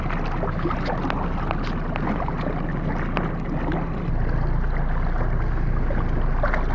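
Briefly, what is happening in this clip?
Water splashing and sloshing close against a boat's hull, a steady wash with many small sharp splashes, as a large speared amberjack thrashes on a line beside the boat.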